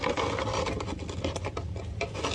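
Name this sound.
tape on cardboard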